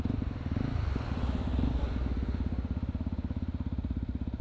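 Yamaha WR155R's single-cylinder four-stroke engine running under way with a steady, even exhaust beat. A hiss of wind and road noise swells about a second in.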